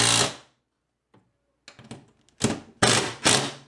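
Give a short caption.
Cordless drill driving screws through a steel TV wall-mount bracket into the wall.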